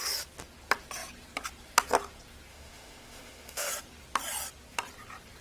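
Chopped vegetables being swept off a wooden cutting board into a glass mixing bowl: scattered light clicks and taps, with a couple of short rustling swishes about three and a half and four and a half seconds in.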